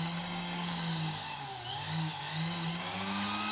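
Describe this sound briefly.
Small electric motor of a household sewing machine running, its speed set by the foot pedal's carbon contact.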